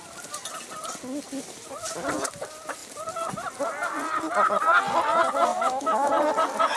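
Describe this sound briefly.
A flock of chickens, Brahmas among them, clucking in short calls as they crowd in to be hand-fed.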